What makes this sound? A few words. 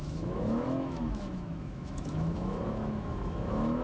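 car engine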